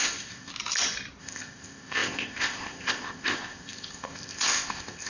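Crisp corn tostada heaped with shrimp ceviche bitten into twice, about a second apart, then crunched between the teeth while chewing. Another loud bite comes near the end.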